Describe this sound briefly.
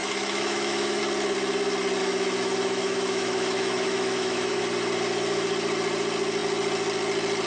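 Turbocharged Mitsubishi 4G63 four-cylinder of an Eclipse GST with a Forced Performance T28 turbo and no downpipe, the exhaust dumping straight out of the turbo.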